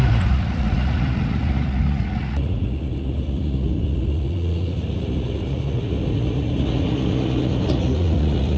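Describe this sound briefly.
Vehicle engines running steadily as a pickup truck is towed out of soft sand by a tracked carrier.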